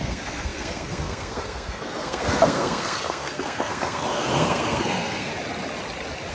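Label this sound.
waves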